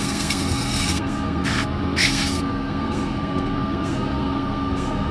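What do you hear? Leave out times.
Compressed air hissing from a blow gun fed by a Ridgid pancake air compressor, blowing dust off a PC case and its mesh dust filter.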